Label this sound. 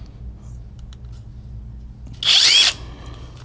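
impact driver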